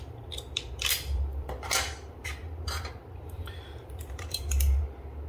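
Hard plastic clicks and snaps as a soap dispenser's battery cover is pried off and AA batteries are pulled from their holder, with handling rubs between. The clicks come irregularly, several seconds apart, and one of the loudest comes near the end.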